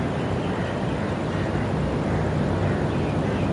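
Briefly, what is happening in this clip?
Night ambience.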